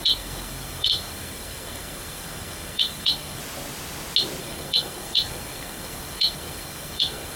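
Radiation Alert Inspector EXP Geiger counter clicking at random: about ten sharp clicks at irregular intervals, two of them in a close pair early on. Each click is one radiation count detected by the pancake probe lying on a granite tile, at a low count rate.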